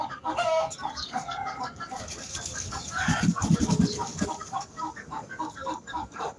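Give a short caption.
A flock of domestic pigeons calling continuously in a loft, a steady run of short, overlapping coos and clucking notes.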